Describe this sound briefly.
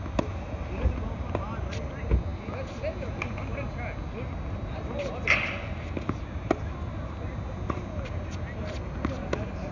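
Tennis balls struck by racquets and bouncing on a hard court during play, heard as scattered sharp pops.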